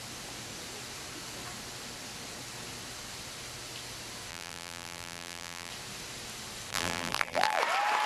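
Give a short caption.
Steady hiss of a hushed indoor pool hall while the diver stands on the 10 m platform.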